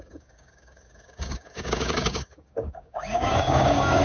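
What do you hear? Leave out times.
Electric hand mixer running in three bursts, its beaters whirring through stiff cookie dough as flour is worked into creamed margarine.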